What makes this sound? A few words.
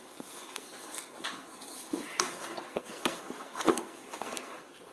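kitten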